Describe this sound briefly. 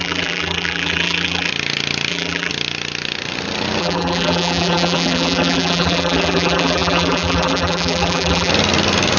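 Small garden tractor engine running steadily while hitched to a pulling sled.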